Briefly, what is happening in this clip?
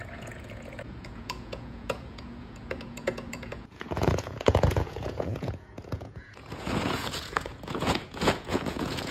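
A paper bag and a plastic crisp packet crinkling and rustling as they are handled.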